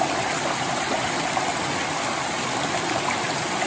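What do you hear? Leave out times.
Shallow rocky creek spilling over small ledges between boulders: a steady rush and splash of running water.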